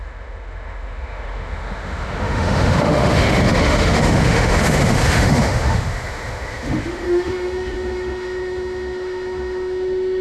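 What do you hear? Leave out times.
GWR Class 166 Turbo diesel multiple unit passing close by.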